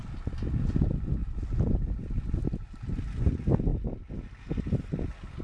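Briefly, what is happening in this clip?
Wind buffeting the microphone: a loud, uneven low rumble that swells and drops, broken by many short irregular knocks.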